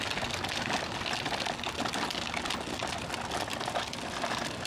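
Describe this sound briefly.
Hard plastic wheels of a child's toy tricycle rolling over rough asphalt: a continuous crackling rattle of small clicks.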